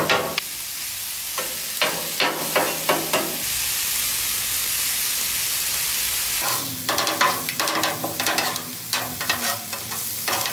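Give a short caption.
Ground meat sizzling on a steel flat-top griddle while two metal spatulas chop, scrape and clack against the cooktop in quick, irregular strokes. There is a steady frying hiss underneath.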